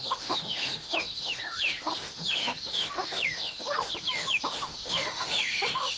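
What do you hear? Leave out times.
A flock of chickens clucking constantly, with many short, high, falling calls overlapping, mixed with sharp knocks of a machete slicing through a banana stem onto a wooden block.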